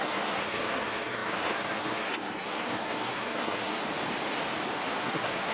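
Steady, loud rush of falling water from Urami Falls, a waterfall close by.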